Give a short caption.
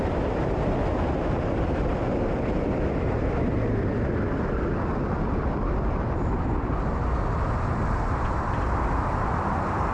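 Steady road noise of a car driving on a city street: tyre and engine rumble with passing traffic.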